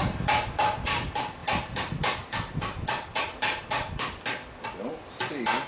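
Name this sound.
hammer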